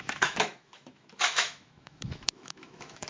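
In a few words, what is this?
handling noise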